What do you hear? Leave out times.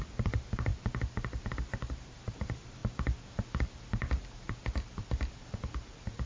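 Fingernails tapping and scratching on the hard plastic frame and silicone skirt of a swim mask, in rapid irregular taps.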